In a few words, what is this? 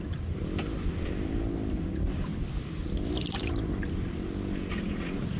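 water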